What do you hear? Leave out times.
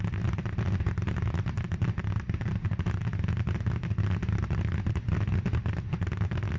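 Massed barrage of voladores (Asturian skyrockets) launching and bursting, so many at once that the bangs overlap into one unbroken, heavy din with no pause.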